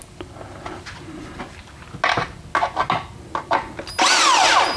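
Cordless drill/driver driving an M3 screw through a foam gasket into a threaded insert in a 3D-printed PLA mold piece: about four seconds in, the motor starts with a loud whine that rises and then falls in pitch. Before it come a few knocks and clicks from handling the plastic parts and the drill.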